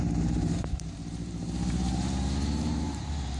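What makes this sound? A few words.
car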